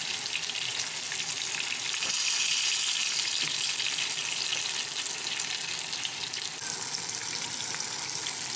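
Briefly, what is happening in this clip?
Fish pieces sizzling in hot oil in a non-stick frying pan, a loud steady hiss.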